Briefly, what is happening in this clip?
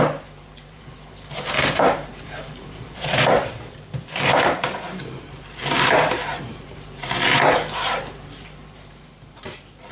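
Large kitchen knife chopping a peeled onion on a wooden cutting board. A sharp knock comes first.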